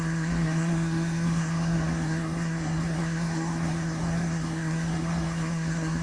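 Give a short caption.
2014 Honda CBR600RR's 599 cc liquid-cooled inline-four engine idling steadily.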